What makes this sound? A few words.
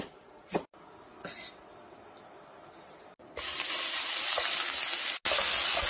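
frying pan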